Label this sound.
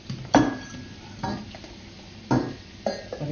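pots and pans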